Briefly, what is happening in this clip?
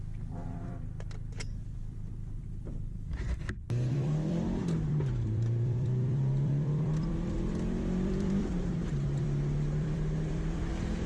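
Nissan S13's turbocharged SR20DET four-cylinder heard from inside the cabin.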